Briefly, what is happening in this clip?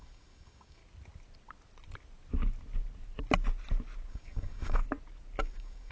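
Pool water sloshing and gurgling around a camera in a waterproof housing at the surface, with irregular knocks and thumps.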